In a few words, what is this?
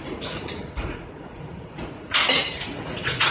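foil wrapper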